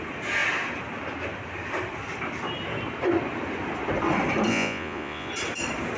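A few knocks and plastic clicks from hands working on a split air conditioner's indoor unit, over steady background noise; the loudest knock comes a little before the end.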